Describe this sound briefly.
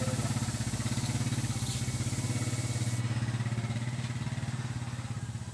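Small air compressor running with a low, fast-pulsing hum.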